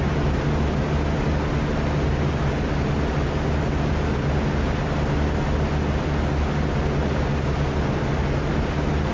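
Electric fan running steadily: an even airy whoosh over a low, steady motor hum.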